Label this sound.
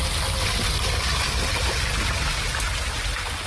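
water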